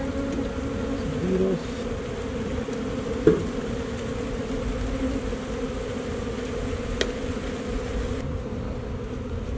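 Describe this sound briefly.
Honey bees buzzing in a steady hum around an opened hive and nuc box. A few sharp knocks come through it.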